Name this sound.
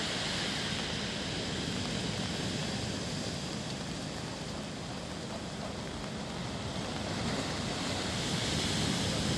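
ocean waves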